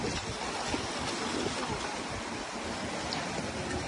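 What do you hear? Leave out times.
Shallow river water flowing steadily, an even rushing noise.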